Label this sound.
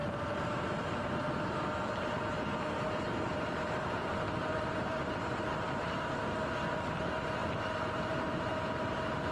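electric dirt bike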